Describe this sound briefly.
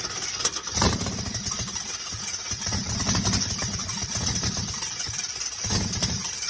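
Injected alcohol 454 big-block Chevy V8 being cranked over by its starter.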